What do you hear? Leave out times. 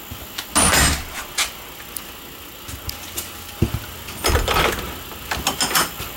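Interior doors of a travel trailer being handled, opened and shut as someone moves through.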